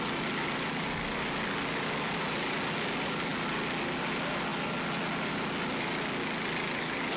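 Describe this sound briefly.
EDCO concrete floor grinder running steadily, its horizontally rotating discs grinding a concrete slab.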